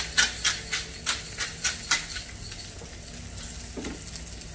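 Pepper shaken over burger patties in short sharp shakes, about three a second, for the first two seconds. Under it the patties sizzle faintly on a Blackstone flat-top griddle. There is a light knock about four seconds in as a bottle is set down.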